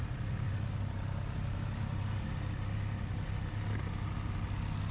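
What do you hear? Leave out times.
Triumph Trident 660's three-cylinder engine running steadily at low revs as the bike rolls slowly over paving.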